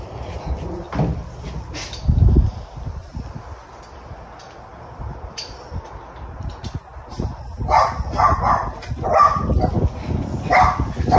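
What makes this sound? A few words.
dog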